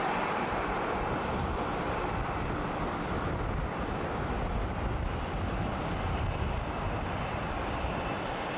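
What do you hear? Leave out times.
Jet engine noise from a Boeing 737-800 rolling along the runway: a loud, steady rushing sound with no distinct tones.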